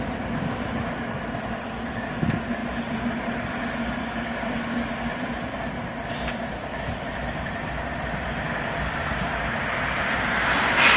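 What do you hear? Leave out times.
Idling CSX diesel-electric locomotive running steadily.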